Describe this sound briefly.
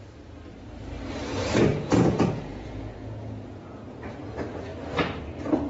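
Several separate wooden knocks and clunks as tools and cabinet parts are handled and set down on the bench.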